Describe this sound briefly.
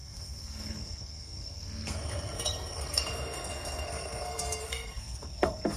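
Insects drone in a steady high trill in the swampy pine woods.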